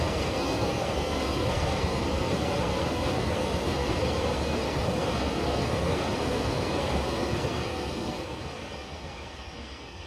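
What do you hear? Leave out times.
JR Freight EH200 electric locomotive passing with its train.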